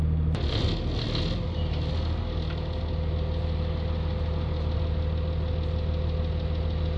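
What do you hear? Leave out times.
City bus engine heard from inside the passenger cabin, a steady low drone.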